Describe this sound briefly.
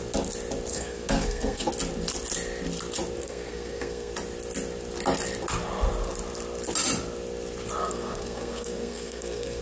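Homemade glue slime being kneaded and pulled by hand, giving irregular sticky clicks and pops.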